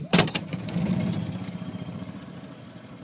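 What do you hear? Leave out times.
A few small clicks.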